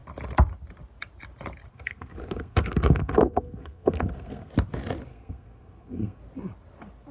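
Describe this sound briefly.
Toys and hands being handled on a plastic tray right at the microphone.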